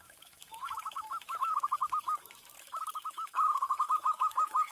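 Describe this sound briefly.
Zebra dove (perkutut) calling.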